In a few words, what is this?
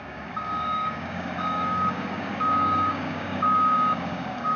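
wheel loader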